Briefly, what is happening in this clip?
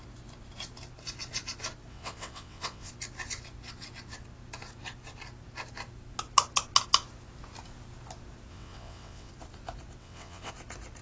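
Pressed eyeshadow being scraped and crumbled out of a plastic palette with a small metal tool, a soft scratching.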